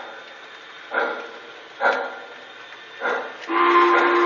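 A dog barking, short barks about once a second. About three and a half seconds in, a model locomotive's sound system gives one long blast on its horn with two steady notes.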